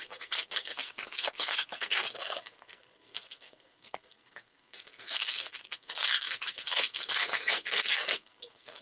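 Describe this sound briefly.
A stack of football trading cards being shuffled and slid against one another by hand, in about four quiet runs of scratchy friction separated by short pauses.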